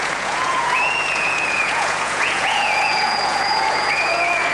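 Studio audience applauding, with several long, high whistles over the clapping.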